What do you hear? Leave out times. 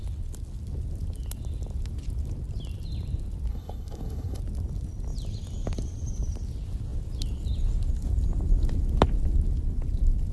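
Pen scratching on paper in short, irregular strokes, with a few sharp clicks and a low steady room hum underneath.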